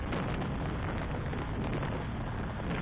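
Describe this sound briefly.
Heavy wind buffeting on a motorcycle-mounted camera's microphone at freeway speed, a steady loud rumble with road noise underneath.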